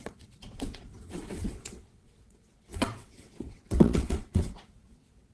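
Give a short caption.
A cat swatting at a feather wand inside a cardboard box.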